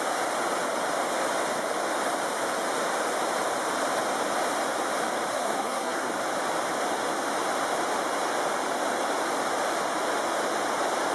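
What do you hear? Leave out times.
Chenuis Falls, a whitewater cascade over rocks into a pool: a steady, even rush of falling water.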